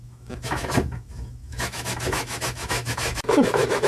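Vegetables rubbed quickly back and forth over the metal blades of a handheld plastic grater into a plastic bowl, a steady run of rasping strokes that starts after a short pause. Near the end there is a brief louder sound that falls in pitch, and then a carrot is being grated.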